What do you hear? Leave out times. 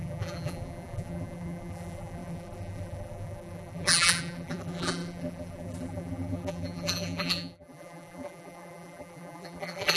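Steel parts of a workholding mandrel clinking and clicking as they are handled and fitted together: several sharp metallic knocks with brief ringing, over a steady low hum.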